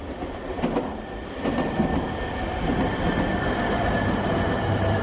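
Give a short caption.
E3-700 series Shinkansen train set pulling in and running close past, its rumble of wheels on rail growing steadily louder.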